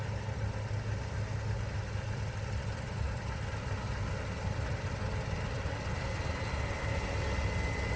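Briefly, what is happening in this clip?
Combine harvester running while it cuts barley, a steady engine and machinery drone that grows louder as the machine comes closer.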